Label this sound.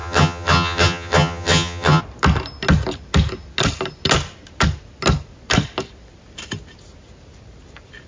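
wood chopping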